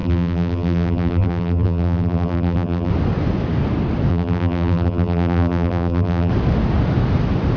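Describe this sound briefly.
Small waves washing onto a sandy shore, with wind rumbling on the microphone.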